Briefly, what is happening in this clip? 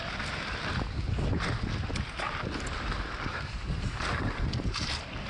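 Mountain bike riding down dirt singletrack, recorded on a camera mounted on the bike or rider: wind buffeting the microphone over a steady rumble of tyres on dirt, with frequent knocks and rattles from bumps.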